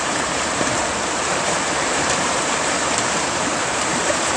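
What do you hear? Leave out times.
Steady rush of white water pouring over rocks in a shallow river rapid.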